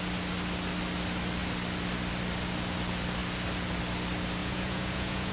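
Steady hiss with a low, even hum underneath: the recording's own background noise, with no program sound.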